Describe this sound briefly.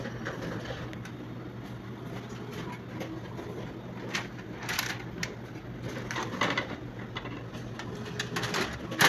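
Scattered sharp clicks and knocks as the right-side cover and latches of a Canon imageRUNNER office copier are handled by hand, opened and pushed shut to clear a paper jam.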